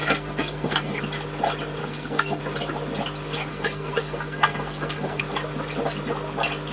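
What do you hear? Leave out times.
Aquarium substrate being siphoned with a homemade PET-bottle gravel vacuum: water trickling and dripping with many small clicks, over a steady low hum.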